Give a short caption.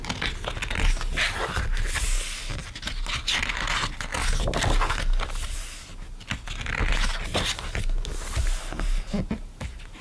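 Pages of a thick photobook being turned and smoothed by hand: paper rustling and sliding in several bouts.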